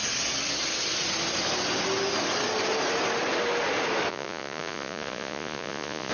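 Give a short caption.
Mercedes-Benz coach's diesel engine accelerating as the bus pulls away, its pitch rising, dipping briefly.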